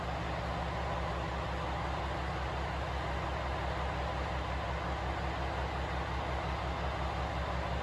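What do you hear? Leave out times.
KiHa 120 diesel railcars idling steadily, a low, evenly pulsing engine note that holds the same level throughout.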